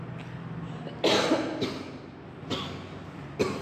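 A person coughing: one sharp cough about a second in, then two shorter coughs near the end.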